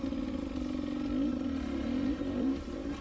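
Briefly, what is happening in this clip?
Dirt bike engine running at low revs under load, its note rising and falling a few times as the throttle is worked.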